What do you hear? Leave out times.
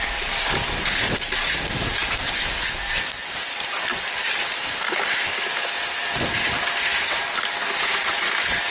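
Clicks and knocks of handling, with a cordless drill driving screws into a plywood hatch top in short runs.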